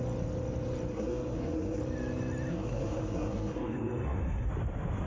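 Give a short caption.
Outboard motor of a small boat running steadily at speed while towing a wakeboarder.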